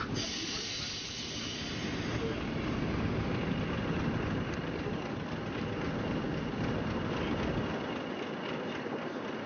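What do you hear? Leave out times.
A diesel-hauled heritage train running, heard from an open coach window: a steady rumble of wheels on rail.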